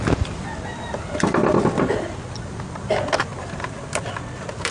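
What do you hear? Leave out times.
Light clicks and taps of a screwdriver driving screws into a scooter's plastic headlight cover.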